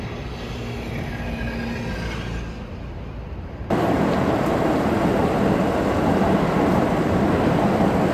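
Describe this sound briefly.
Electric trains passing close by on the tracks. First a Haruka limited express runs past with a heavy rush of wheels on rail.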